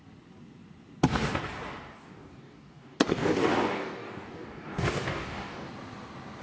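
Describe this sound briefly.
5-inch consumer canister shell fireworks firing one after another.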